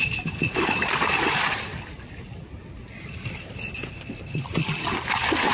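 A hooked red drum thrashing at the surface beside a boat, splashing water in two bouts: about half a second in and again near the end.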